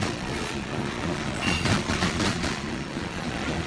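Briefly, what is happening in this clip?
Covered hopper cars of a Union Pacific grain train rolling past with a steady rumble.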